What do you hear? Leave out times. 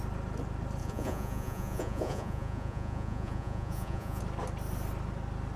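Valtra A93 tractor's diesel engine running steadily at just over 1000 rpm, driving the log crane's hydraulics, with a few short knocks as logs are handled.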